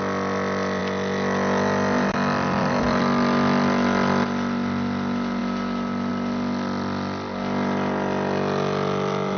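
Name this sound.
sprayer pump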